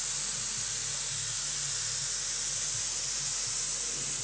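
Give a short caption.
Gravity-feed compressed-air spray gun hissing as it sprays a coat of acrylic primer onto a car door.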